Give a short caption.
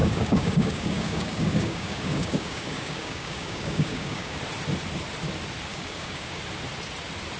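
Heavy rain pouring steadily in a thunderstorm.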